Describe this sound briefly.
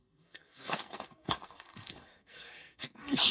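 A person sneezing while ill: a breathy in-breath.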